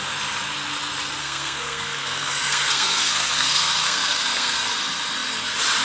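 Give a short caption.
Corn-tortilla tacos, basted with cheese drippings, sizzling steadily on a hot comal.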